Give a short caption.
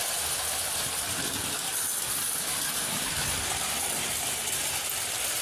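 Carette gauge 1 tinplate live-steam locomotive with oscillating cylinders running on its track: a steady hiss of steam with the mechanical running noise of the tin loco, tender and wagon on the rails.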